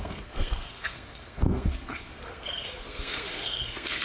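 The teardrop camper's rear hatch is shut with one loud double thump about one and a half seconds in. A few short bird chirps sound around it.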